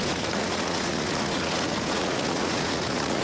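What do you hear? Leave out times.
Steady, loud rush of wind and the engine-and-propeller noise of a small aircraft in flight, picked up by a camera carried aboard.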